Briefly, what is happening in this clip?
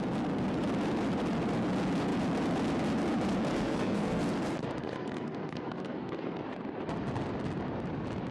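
Many demolition charges bringing down an elevated road viaduct, firing in quick succession as a dense crackle.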